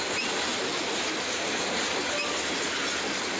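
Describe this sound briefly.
Freight cars of a passing Norfolk Southern freight train rolling by close up: a steady loud rumble and rattle of steel wheels on rail, with occasional brief high wheel squeals.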